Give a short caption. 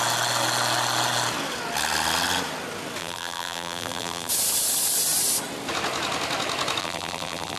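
Cockshutt tractor engine running steadily under load while pulling a weight sled.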